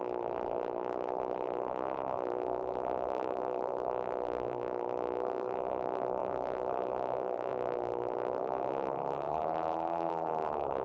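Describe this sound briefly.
Chainsaw running at full throttle in a chainsaw mill, ripping a lengthwise cut through a red cedar log.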